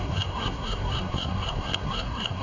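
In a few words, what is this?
chirping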